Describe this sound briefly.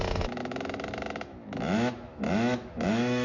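Cobra 50cc two-stroke kids' motocross bike engine running at high revs while being ridden.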